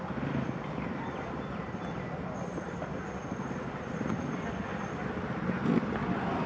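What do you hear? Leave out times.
Steady low rumble of a diesel-hauled passenger train moving away, mixed with road traffic.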